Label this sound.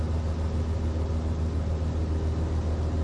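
airplane engine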